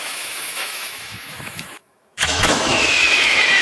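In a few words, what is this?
firework rocket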